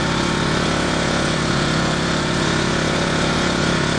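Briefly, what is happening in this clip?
Portable generator's gasoline engine running steadily at an even speed under a light 200-watt load.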